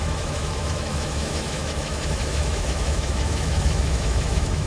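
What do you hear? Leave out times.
A steady, loud, low machine rumble with a hiss above it, running evenly throughout.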